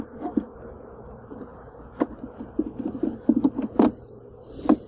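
Wooden hive frames knocking and clicking as they are handled and set into a polystyrene beehive, many short knocks, the loudest near the end. Under them runs a steady hum of honeybees.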